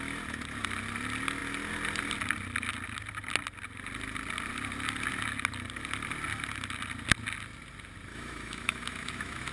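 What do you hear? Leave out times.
ATV (quad) engine running on a muddy trail, its revs rising and falling again and again, with scattered knocks and clatter from the rough ride.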